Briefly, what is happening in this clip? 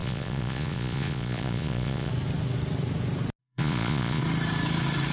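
A steady low engine hum under an even hiss, with no clear event standing out.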